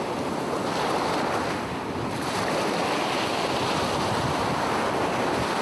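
Ocean waves washing: a steady rushing noise with a brief surge about one and a half seconds in.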